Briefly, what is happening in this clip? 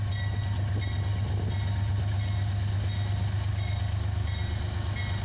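Metro-North GE Genesis P32AC-DM diesel locomotive pulling a passenger train slowly past, its diesel engine running with a loud low hum that swells as it draws alongside.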